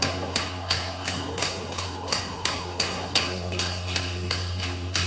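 Hammer blows on metal repeating at about three a second in an even rhythm, over a steady low hum.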